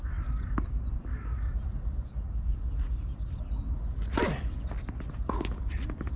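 Tennis ball struck by a racket: one sharp, loud pop a little past halfway and a fainter one about a second later, with quick light ticks in between and a steady low rumble underneath.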